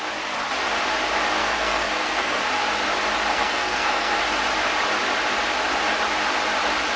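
Steady airy whirr of a fan-type machine running, with a faint hum; it grows a little louder about half a second in.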